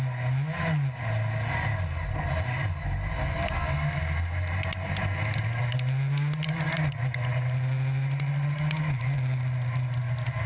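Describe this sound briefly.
Racing kart's two-stroke engine heard onboard at speed, its pitch falling as the driver lifts for corners and climbing again as he accelerates out. It stays high and steady for long stretches on the straights.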